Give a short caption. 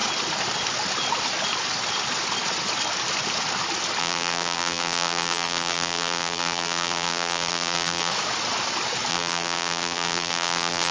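River in spring flood rushing through rapids, a steady whitewater rush.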